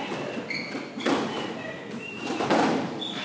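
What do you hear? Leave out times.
Squash rally.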